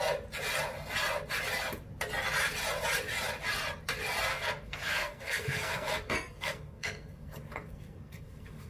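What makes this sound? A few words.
spoon in skillet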